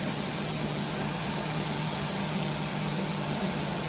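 Plastic hollow corrugated sheet extrusion line running: steady machine noise with a constant low hum and an even hiss over it.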